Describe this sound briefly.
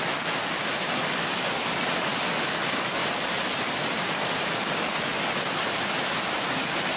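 Steady rain falling on a tile roof and dripping from its eaves, an even hiss that stays at the same level throughout.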